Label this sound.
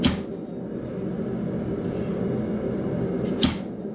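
treadle hammer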